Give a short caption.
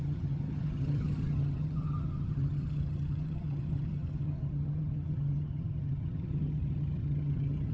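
Steady low rumble of city road traffic.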